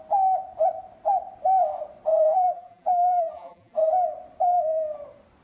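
White-winged dove cooing: a run of about nine short coos in quick succession, the last one drawn out and falling in pitch.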